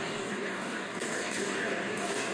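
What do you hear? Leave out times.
Pickleball rally.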